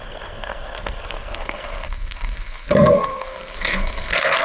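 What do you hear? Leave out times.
Cast-iron Dutch oven and its lid clinking against a lid lifter and tongs over a campfire.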